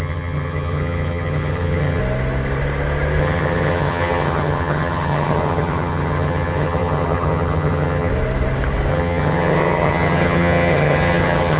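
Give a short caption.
Motorcycle engine running as it rides through slow traffic, its revs rising and falling with the throttle and gear changes.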